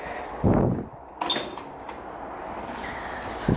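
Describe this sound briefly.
Heavy wooden church door being opened and shut with its iron latch, a series of knocks and clunks.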